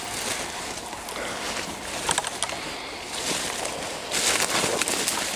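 Footsteps and brushing through forest undergrowth: irregular rustling of leaf litter and plants, with a couple of sharp twig cracks about two seconds in and louder rustling near the end.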